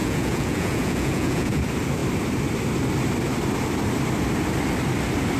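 A small waterfall: water pouring down in a steady, even rush.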